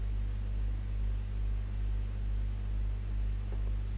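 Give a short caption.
Steady low electrical hum with a faint hiss behind it, wavering slightly in loudness, like mains hum picked up in a recording chain.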